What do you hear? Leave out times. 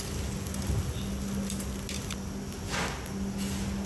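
Thick pork and beef steaks sizzling on the wire mesh of a charcoal grill.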